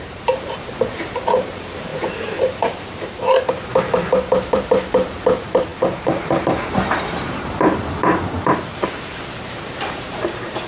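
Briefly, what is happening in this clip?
Thin metal blade picking and scraping old glue out of a wooden joint.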